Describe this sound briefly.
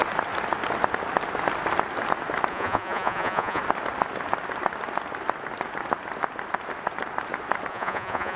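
Audience applauding.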